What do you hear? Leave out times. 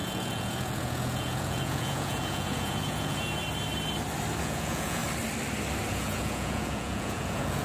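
Sonalika DI 35 tractor's three-cylinder diesel engine running steadily under way, heard from on board, with a truck's engine mixed in as the tractor passes close alongside it.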